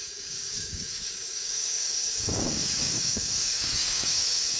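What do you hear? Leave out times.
Handheld cutoff wheel cutting through the steel shell of a scroll compressor.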